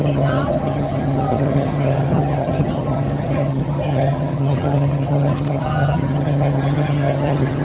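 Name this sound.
crowd chatter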